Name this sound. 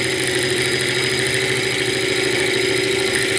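Stirling engine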